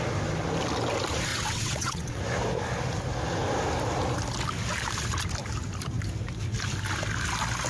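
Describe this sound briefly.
Dry sand-cement chunks crumbled by hand.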